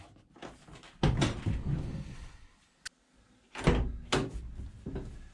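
Renault Kangoo van's sliding side door worked from inside by its awkward inner handle. First come light latch and handle clicks, then a loud clunk with a rolling rush as the door moves on its track, and two heavy thuds of the door about three and a half seconds in.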